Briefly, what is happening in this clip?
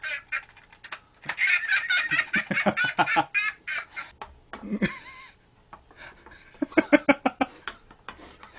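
People laughing hard in repeated high-pitched, cackling bursts.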